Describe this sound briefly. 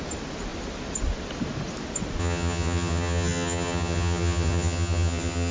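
Steady rush of a river flowing over shallows.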